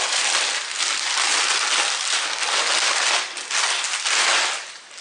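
Thin plastic poly bags crinkling and rustling as they are handled and opened, in irregular bursts that trail off near the end.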